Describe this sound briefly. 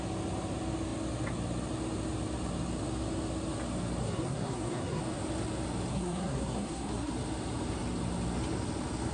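JCB 3DX backhoe loader's diesel engine running steadily as the backhoe digs, holding an even pitch with no change in level.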